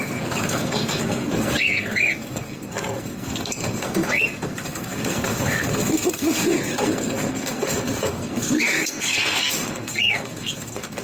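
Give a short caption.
Lovebirds, white and masked, flapping their wings as they fly on and off a perch, with many short, high chirping calls scattered throughout.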